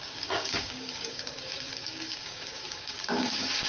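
Chopped onion sizzling in a little oil in a stainless steel kadai. About three seconds in it gets louder as a perforated metal ladle starts stirring, with scrapes and knocks against the pan.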